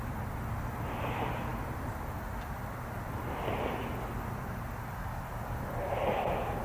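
A person breathing softly: three slow, breathy swells about two and a half seconds apart, over a steady low rumble.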